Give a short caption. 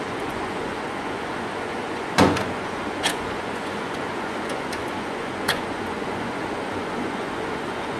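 Scattered small clicks and knocks of a round metal sensor connector plug and a tool being handled and fitted against a panel socket.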